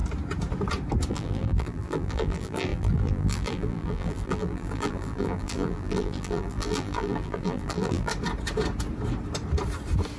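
Scattered light clicks and knocks of hands threading a bolt and nut finger-tight into a metal battery tray bracket in an engine bay, with a dove cooing in the background.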